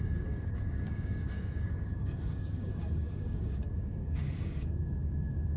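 Road noise inside a moving car: a steady low rumble of engine and tyres, with a thin high tone throughout and a short hiss about four and a half seconds in.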